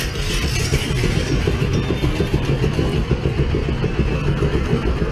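Motorcycle engine running steadily, a low rough rumble with no revving, from a bike lying on its side after a crash.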